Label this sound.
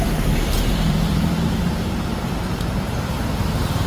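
vehicle horn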